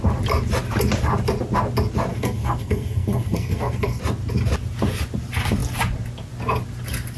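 Park Tool TS-4.2 truing stand's adjusting knob turned by hand to bring the caliper in against the wheel: a faint run of small clicks and rubbing, over a steady low hum.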